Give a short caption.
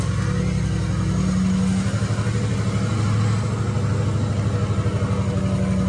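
Truck engine running steadily, as when pulling logs.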